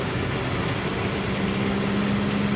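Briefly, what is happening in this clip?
Mercedes-Benz OM 904 LA four-cylinder turbo diesel of an OF-1418 bus pulling away and accelerating through the gears.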